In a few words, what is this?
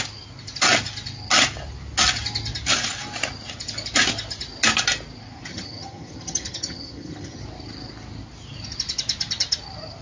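knocks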